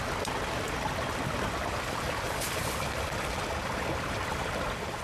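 Water boiling in a Trangia titanium pot on its alcohol stove, a steady bubbling hiss, with a light click about half a second in.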